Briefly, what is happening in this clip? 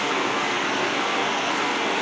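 Steady rushing hiss with a faint low hum, unbroken throughout: constant room background noise of the kind a running fan or air conditioner makes.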